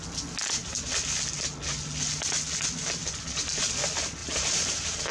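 Wrapping around a small gift being pulled open by hand: repeated crinkling and rustling with sharp crackles.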